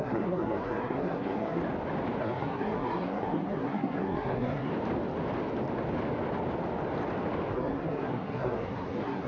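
Strong wind buffeting the microphone: a steady, dense rushing rumble with no breaks.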